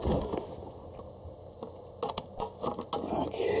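Handling of a USB cable and its plugs: a thump early, then a quick run of sharp clicks and light knocks around the middle as the plug is fitted into its socket, with some rustling toward the end.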